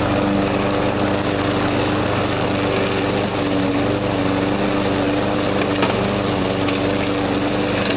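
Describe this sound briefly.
Troy-Bilt TB360 walk-behind lawn mower running steadily while mulching dry leaves, its engine tone held even over the noise of the leaves being shredded under the deck.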